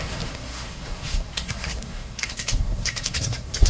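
Quick light clicks in short irregular runs, like keys being typed, over a low steady room hum, with a soft thump near the end.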